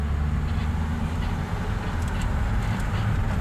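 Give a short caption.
Car driving in traffic, heard from inside the cabin: a steady low rumble of engine and road noise.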